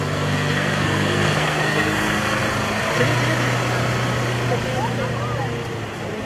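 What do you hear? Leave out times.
Engine of an off-road jeep carrying a mobile water filtration unit, running and speeding up as it drives.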